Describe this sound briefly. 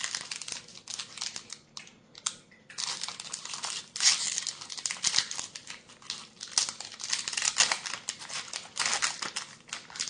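A Magic.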